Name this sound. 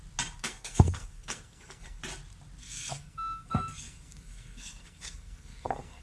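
sand mould tapping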